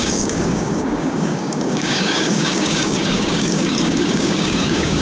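Gusty wind buffeting the microphone as a steady rumbling rush with hiss, rising and falling a little.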